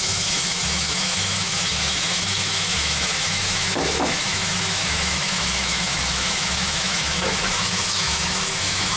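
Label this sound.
frying pan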